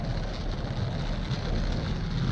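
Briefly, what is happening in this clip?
Inline skate wheels rolling steadily over asphalt, with wind rushing over the microphone.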